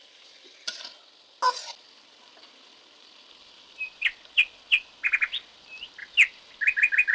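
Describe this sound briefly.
Spice paste and chicken pieces sizzling in hot oil in a pan, with a metal spatula clicking and scraping against the pan as they are stirred.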